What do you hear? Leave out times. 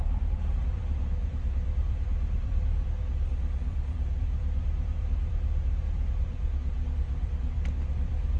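Car engine idling.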